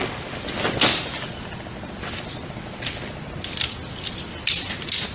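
Tent pole sections clicking and clacking as a dome tent's shock-corded poles are pulled out and folded: one sharp click about half a second in and a few more near the end. Under them runs a steady high buzz of insects.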